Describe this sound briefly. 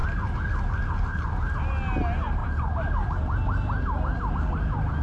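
Emergency vehicle siren in a fast yelp.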